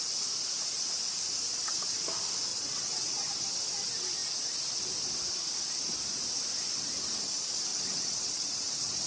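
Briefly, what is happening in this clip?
A steady, high-pitched insect chorus, an unbroken shrill buzz that holds level throughout.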